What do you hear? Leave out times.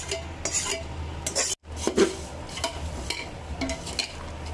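Metal utensil clinking and scraping against a steel pot of ground dry fruit, over a steady low hum.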